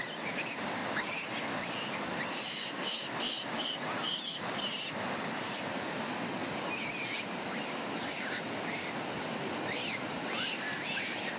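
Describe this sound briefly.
Steady rush of a fast mountain river and waterfall over rocks, with many short high-pitched calls and squeaks scattered over it.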